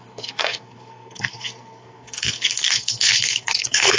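A few light paper taps, then about halfway in a trading-card pack wrapper crinkles and crackles in rapid bursts as it is torn open by hand.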